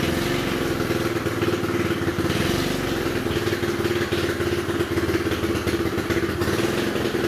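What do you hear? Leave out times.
Go-kart engine coming on suddenly and running steadily at idle, its speed dipping and rising slightly a few times.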